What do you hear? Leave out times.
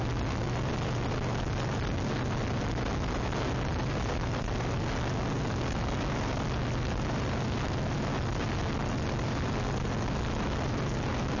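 Harley-Davidson Sportster Seventy-Two's 1200 cc V-twin engine running steadily at cruising speed through its loud pipes, under heavy wind noise on the microphone.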